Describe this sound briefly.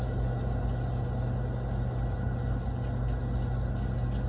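Whirlpool refrigerator running: a steady low hum with no change.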